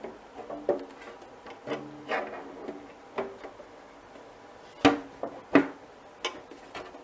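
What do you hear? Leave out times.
Scattered clicks, taps and metallic clinks of screws, nuts and a hand tool being handled while two pieces of a planer's dust chute are screwed together, with a few louder knocks.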